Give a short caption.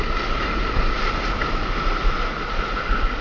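Whitewater from a broken wave washing steadily around a stand-up paddleboard as it rides in, with wind buffeting the microphone.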